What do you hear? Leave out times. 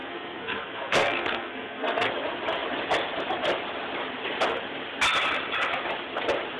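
Dishes, cutlery and plastic bus tubs clattering as a dish cart is emptied and sorted by hand.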